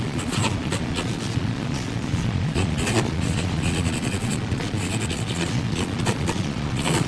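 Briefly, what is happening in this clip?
Fine steel nib of a Parker 51 fountain pen scratching across Rhodia paper in a run of short handwriting strokes, faint and continuous. The nib is fairly rough on paper.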